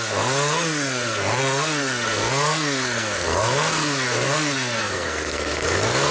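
Chainsaw engine revved up and down over and over, its pitch rising and falling about twice a second, settling lower for a moment about five seconds in before revving up again.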